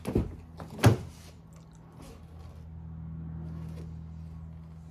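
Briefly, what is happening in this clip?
A car door being opened.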